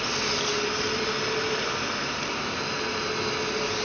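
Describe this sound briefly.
Hydraulic pumps and electric motors of RC construction models (a CAT 345D excavator and a Liebherr LR 634 tracked loader) running with a steady whine, a humming tone swelling and fading as the machines are worked.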